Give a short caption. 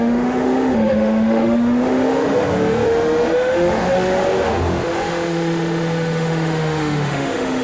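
McLaren twin-turbo V8 running under load on a chassis dynamometer, its pitch climbing and levelling off several times as it is held and revved through the low gears, with a thin high whine above the engine note.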